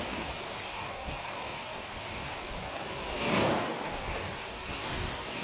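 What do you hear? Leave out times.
Shatabdi Express passenger train passing close at full speed. The locomotive horn sounds briefly.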